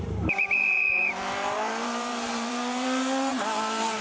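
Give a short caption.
Rally car engines at full throttle, the revs climbing and dropping sharply through gear changes as one car after another drives past; the sound changes abruptly several times where short clips are joined.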